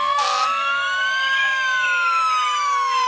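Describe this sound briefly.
Several police and fire-truck sirens sound at once: fast yelps and slow rising-and-falling wails overlap, over a long tone that slowly falls in pitch.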